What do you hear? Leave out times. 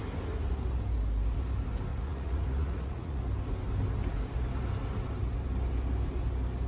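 Truck engine running under way, heard from inside the cab as a steady low rumble mixed with road noise.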